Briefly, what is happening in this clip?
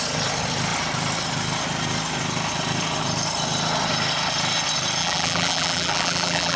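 Road line-marking machine running as it sprays water-based marking paint: a steady, loud mechanical racket of its motor and paint pump.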